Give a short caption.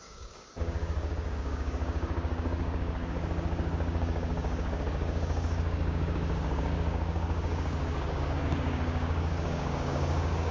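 Helicopter running close by, its rotor beating fast and steady over a steady engine tone.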